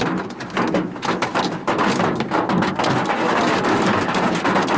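Hail and rain drumming on a car's roof and windscreen, heard from inside the car: a dense, irregular rattle of hard impacts that grows heavier about two seconds in.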